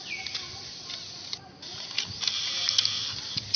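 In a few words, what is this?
forest ambience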